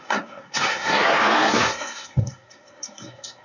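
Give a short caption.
Hands handling trading-card boxes and packs.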